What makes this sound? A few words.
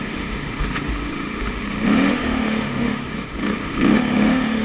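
motorcycle engine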